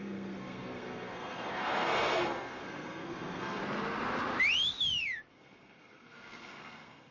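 Cars passing on a nearby road, the loudest going by about two seconds in with its pitch dropping as it passes. Near the middle comes a single whistle that rises and falls in pitch, lasting under a second, after which the traffic sound drops away abruptly.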